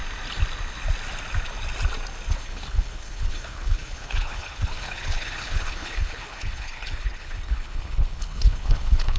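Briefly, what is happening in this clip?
Small sea waves lapping and washing against shore rocks.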